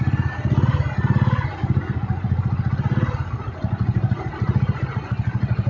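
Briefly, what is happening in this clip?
An engine running steadily, with a rapid, even low pulse throughout.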